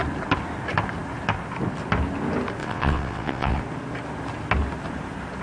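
A basketball bouncing on an outdoor hard court: sharp bounces about twice a second, then a few spaced bounces and one louder bounce near the end.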